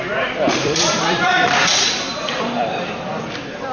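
People talking in Dutch, with two short hissing noises about one and two seconds in.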